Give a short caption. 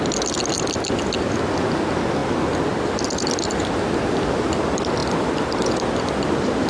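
Fingers rolling, pulling and rubbing locks of hair close to the microphone.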